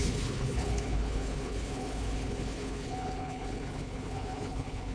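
2004 GMC Yukon's V8 engine just after starting, its fast idle dropping over the first couple of seconds and then idling steadily.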